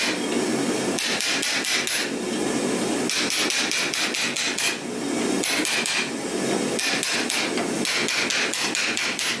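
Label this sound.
hammer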